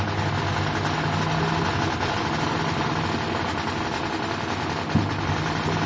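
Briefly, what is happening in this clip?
Haier top-loading washing machine running with a steady low motor hum and a loose mechanical rattle over it.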